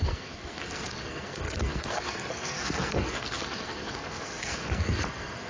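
Paper pages of a spiral-bound sketchbook being handled and turned: soft rustles and light taps, the sharpest about 2, 3 and 5 seconds in, over a steady faint hiss.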